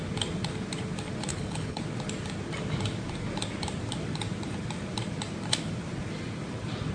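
Small, irregular metal clicks of copper vape-mod parts being turned and screwed together by hand, several a second, with one sharper click about five and a half seconds in.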